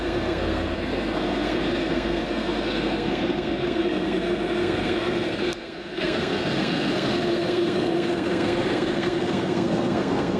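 Class 90 electric locomotive hauling Mk3 coaches rolling past close by: a steady rumble of wheels on rail with a constant hum. The sound drops briefly with a click about five and a half seconds in, as the locomotive draws level.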